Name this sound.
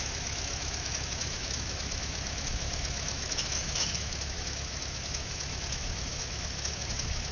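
car engine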